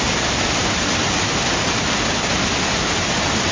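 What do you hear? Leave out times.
Keila-Joa waterfall: the river pouring over a wide rock ledge and churning in the rapids below, a loud, steady rushing.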